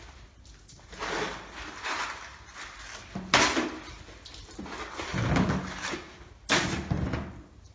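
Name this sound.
plastering knife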